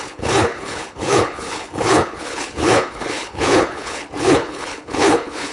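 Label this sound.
hand saw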